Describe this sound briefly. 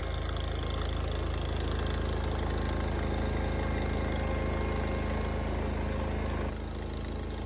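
Garden tractor engines running steadily.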